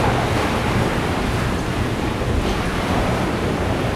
Royan, France - Waves swirls into crevasse [Royan]
Dans des crevasses entres les rochers, les vagues
tourbillonnent .Traveling.Écoulements.La mer au loin.
Into differents crevasse, Facing the sea.Waves come from below and create swirls. flowing.
Vaux-sur-Mer, France, 15 October 2013